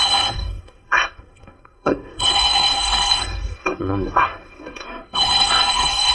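Telephone ringing: three rings about three seconds apart, each lasting a little over a second.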